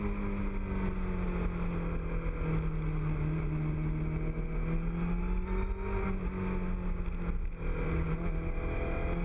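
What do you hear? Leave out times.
2006 Suzuki GSX-R600 inline-four sportbike with a Two Brothers aftermarket exhaust, running on the road, its engine note rising and falling as the throttle is rolled on and off.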